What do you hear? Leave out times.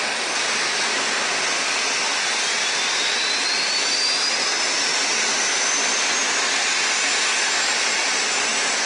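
Rolls-Royce Trent 970 turbofans of an Airbus A380-841 running with a loud, steady rush.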